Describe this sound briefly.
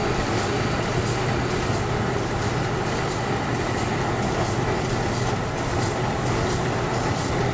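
Corrugated-box casemaker running in production.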